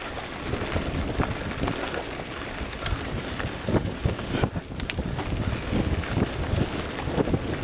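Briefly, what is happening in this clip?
Mountain bike riding over a dry, rocky dirt trail: tyres crunching over gravel with frequent clicks and rattles from the bike, and wind buffeting the microphone.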